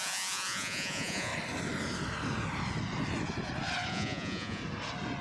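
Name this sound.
model jet turbine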